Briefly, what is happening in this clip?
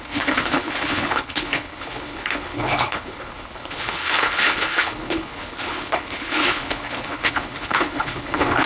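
Sand pattering and trickling out of a plastic zip bag into a glass tank, with the bag crinkling.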